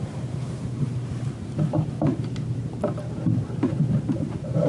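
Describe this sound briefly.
Light, scattered clicks and taps of statue parts being handled and fitted together.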